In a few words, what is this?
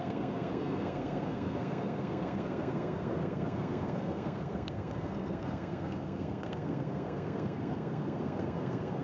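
jet airliner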